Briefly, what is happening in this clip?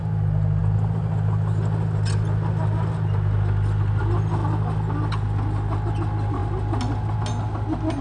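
Diesel engine of a small Komatsu crawler dozer running steadily under load as it pushes soil.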